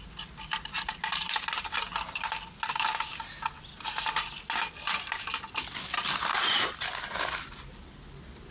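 Small clicks and rustles of hands working wires into the plastic housing of an infrared beam unit, with a louder scraping rustle about six and a half seconds in.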